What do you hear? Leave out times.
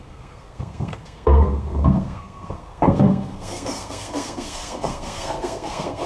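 Hand-scrubbing of an old textured plastic truck bed rail with a toothbrush: a continuous scratchy rubbing made of many quick strokes. A few knocks come from handling.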